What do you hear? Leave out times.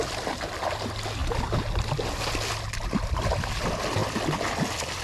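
Lake trout thrashing at the surface beside a kayak while a landing net is worked around it: continuous splashing and churning water with many quick slaps.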